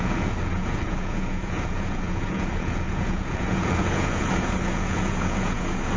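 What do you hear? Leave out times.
Light floatplane's propeller engine as it flies low past, with heavy wind buffeting on the microphone.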